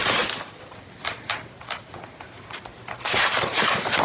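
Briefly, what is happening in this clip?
Soft paper rustling and handling noises in two spells.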